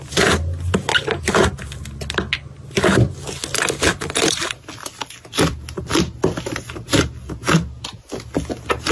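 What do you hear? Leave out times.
Slime being stretched and torn apart by hands, with a crinkly tearing sound and one sharp snap.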